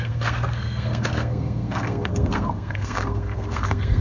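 Footsteps of a person walking on dirt ground, a run of irregular soft crunches over a low steady hum.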